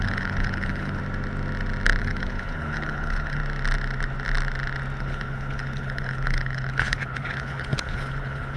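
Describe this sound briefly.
Cummins straight-six turbo-diesel of a Dodge Ram 2500 running as the pickup drives with its snow plow.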